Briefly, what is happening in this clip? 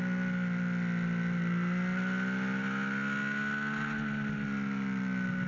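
Motorcycle engine running under way at road speed, its pitch swinging up and down as the throttle opens and closes, with a few sudden drops in pitch.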